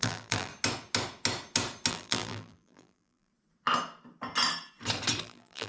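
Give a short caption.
Steel hammer striking a pin punch to drive out a heavily corroded pivot pin from a 1968 VW Beetle pedal cluster clamped in a bench vise.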